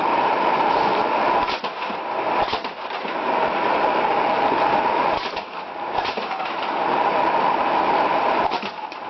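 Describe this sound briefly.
Homemade belt-driven aluminum can crusher, built from bicycle wheels, running with a steady mechanical clatter and frequent sharp knocks as empty cans are crushed.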